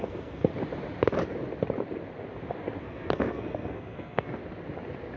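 Fireworks going off: irregular bangs and pops with hardly a pause, bunching into sharper volleys about a second in, midway, and near the end.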